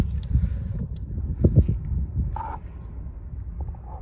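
Wind rumbling on a phone microphone, with a few light knocks and clicks from a car's rear door being swung open and the phone being handled in the first half-second and again just before the two-second mark.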